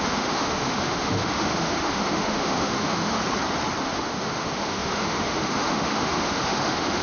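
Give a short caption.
Steady, even background hiss with no distinct sound events.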